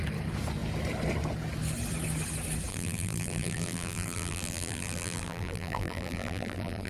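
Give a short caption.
Distant boat engine humming steadily over lapping sea water and wind.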